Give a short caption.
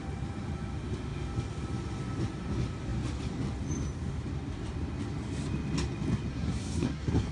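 V-set double-deck intercity electric train arriving along a platform and slowing to a stop: a low rumble that grows louder as it draws alongside, with thin steady squeals.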